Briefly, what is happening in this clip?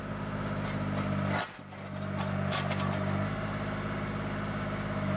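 Hydraulic breaker hammer on a JCB mini excavator pounding concrete in rapid blows, over the excavator's running engine.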